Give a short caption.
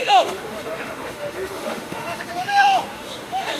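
Voices talking and calling out.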